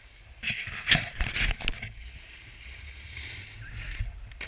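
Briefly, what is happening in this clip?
Snowboard sliding and carving on packed snow, its edge scraping as it turns, with wind rumbling on the camera microphone.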